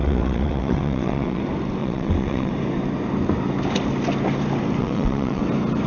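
Steady low hum of a boat motor with wind on the microphone. A short splash about three and a half seconds in as the hooked bass jumps at the surface.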